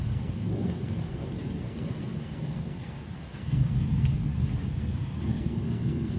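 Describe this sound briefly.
Thunderstorm ambience.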